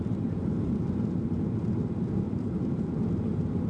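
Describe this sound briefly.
Steady low cabin noise inside a Boeing 737-800 climbing out after takeoff: its CFM56-7B turbofans running and air rushing past the fuselage, even throughout with no changes.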